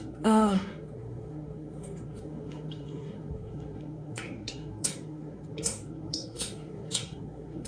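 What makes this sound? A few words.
chewing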